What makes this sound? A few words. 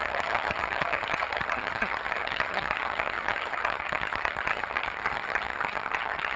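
audience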